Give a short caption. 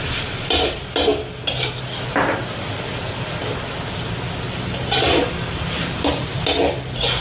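A metal spatula stirring and scraping chicken and onion in a large metal wok, with irregular clanks and scrapes against the pan over a steady sizzle of frying.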